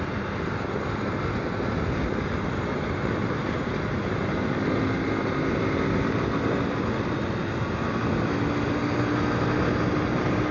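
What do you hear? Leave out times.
Motorcycle underway on the highway: the engine running steadily under heavy wind rush.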